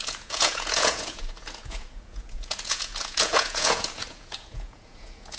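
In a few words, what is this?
foil wrapper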